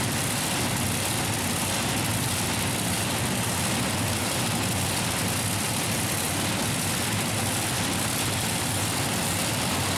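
The several supercharged V8 engines of a multi-engine modified pulling tractor idling together, loud and steady, with the tractor standing still before a pull.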